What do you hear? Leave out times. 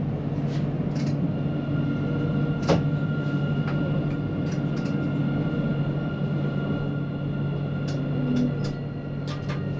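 Lyon TCL tram running on line T3: a steady low hum with rail and wheel noise, a few faint steady tones, and scattered short clicks and squeaks.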